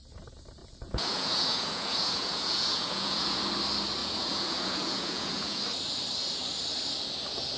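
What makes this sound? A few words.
cicada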